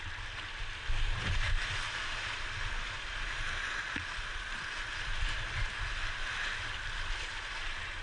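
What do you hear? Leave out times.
River water rushing and splashing around a kayak as it is paddled.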